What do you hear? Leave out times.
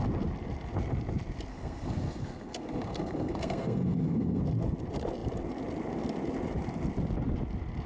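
Homemade electric go-kart rolling along an asphalt path on hoverboard hub-motor wheels: steady tyre rumble and wind buffeting the microphone, with a faint steady high whine underneath.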